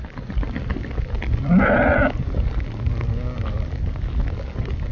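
A sheep bleats loudly once, about two seconds in, and a fainter bleat follows a second later, over a low rumble of wind on the microphone.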